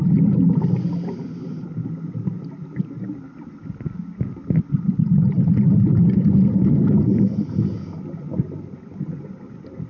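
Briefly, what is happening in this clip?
Scuba regulator breathing underwater.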